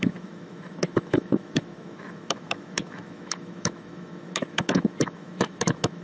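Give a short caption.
Typing on a computer keyboard.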